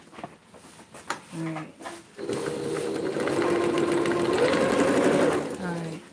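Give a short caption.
Electric sewing machine stitching ribbon down.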